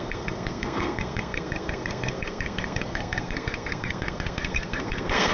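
Metal fork beating egg wash in a small ceramic bowl, its tines clicking faintly against the bowl about five times a second. A brief soft rush of noise comes near the end.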